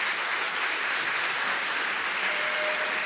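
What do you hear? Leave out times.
Audience applauding steadily, with a few short shouts and voices heard over the clapping.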